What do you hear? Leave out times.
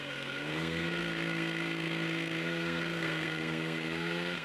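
Gasoline chainsaw running at full throttle while cutting into a large log, its engine note held steady.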